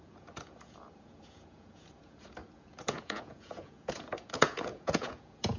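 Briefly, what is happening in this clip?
Utensil tapping and clinking against a plate while cutting into a slice of cheesecake.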